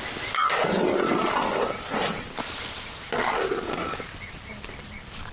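A large wok of pork ribs and eggs simmering in broth while a metal ladle stirs it. There are two louder scrapes of the ladle, about half a second in and again about three seconds in.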